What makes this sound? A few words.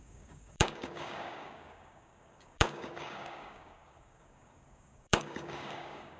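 handgun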